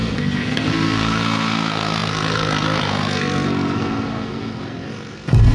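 An engine drones steadily with a low hum, swelling about half a second in and fading near the end. Just before the end it gives way abruptly to the louder, rougher sound of a 150 cc off-road buggy engine with sharp clicks.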